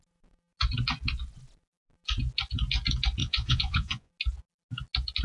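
Computer keyboard keys clicking in quick runs of rapid keystrokes, three bursts with short pauses between: the repeated key presses of pasting a line of text over and over.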